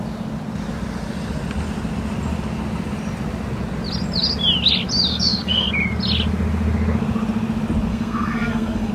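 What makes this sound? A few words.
bird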